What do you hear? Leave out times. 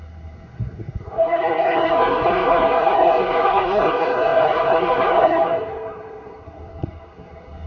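Train air horn sounding one long blast.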